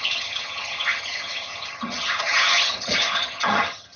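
Chicken in tomato-chilli gravy sizzling in a steel pot while a wooden spoon stirs it; the sizzle swells about two seconds in. Near the end comes a single sharp knock of the spoon against the pot.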